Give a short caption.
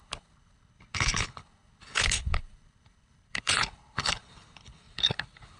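Handgun magazine being loaded.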